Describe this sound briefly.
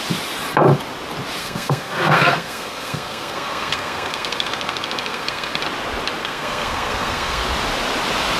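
A wooden board knocked and set down on a wooden plank counter several times.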